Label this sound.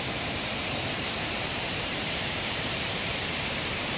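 rushing water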